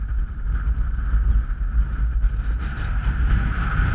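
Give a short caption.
Wind buffeting an action camera's microphone, heard as a low rumble.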